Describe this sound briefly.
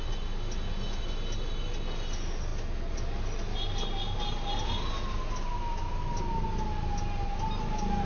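Fire truck siren heard from inside the cab over the idling diesel engine.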